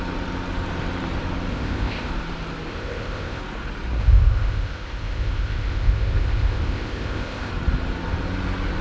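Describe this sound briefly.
Vehicle engine running steadily at low speed under a rumble.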